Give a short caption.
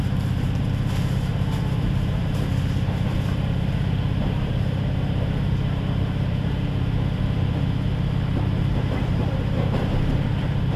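KiHa 40 series diesel railcar (KiHa 40-587) running, its diesel engine making a steady low drone with wheel-on-rail noise.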